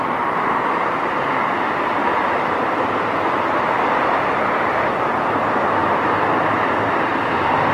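Steady, unbroken rushing noise with no distinct events, with a faint low rumble joining in the second half.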